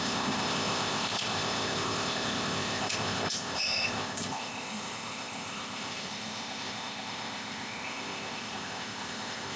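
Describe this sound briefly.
Steady hum of running workshop machinery with the lathe chuck at rest.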